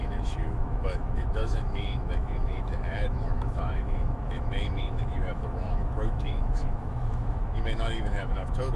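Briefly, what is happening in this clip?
A person talking over a steady low rumble that runs under the speech throughout.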